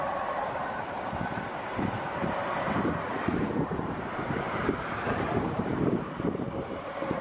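A TILO Stadler FLIRT electric multiple unit passing close at speed: a continuous rushing rail noise with a faint steady whine over it.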